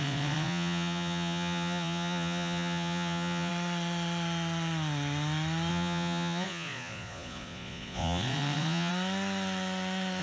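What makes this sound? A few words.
chainsaw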